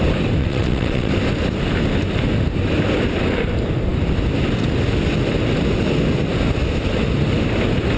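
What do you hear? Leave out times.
Steady wind rumble on a helmet-mounted GoPro's microphone during a fast mountain-bike descent, mixed with tyres rolling over loose gravel and rock.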